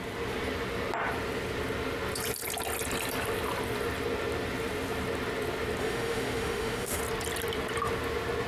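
Strawberry drink poured from a blender jug into drinking glasses: a steady stream of liquid, with a sharp click about a second in and a few light clinks of glass.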